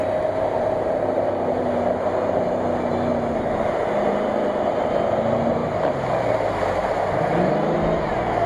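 Land Rover Discovery 4x4 engine revving as it drives through mud and standing water, with the pitch rising and falling several times in the second half, over the wash of water splashing from the tyres.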